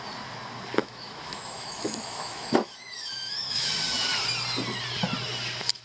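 A few footsteps, then a door swinging open with its hinges giving a long, falling squeal, and a sharp click near the end as it shuts.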